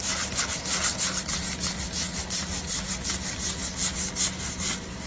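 Trading cards being slid one at a time across a hand-held stack of Magic: The Gathering cards, a soft papery scrape for each card, several a second, thinning out about four and a half seconds in.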